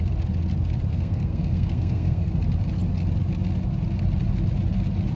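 A car driving, with a steady low rumble of engine and road noise heard from inside the cabin.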